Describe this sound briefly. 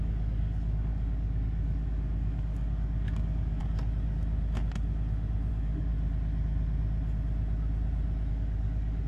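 Steady drone of a running boat engine, with a few brief clicks scattered through it.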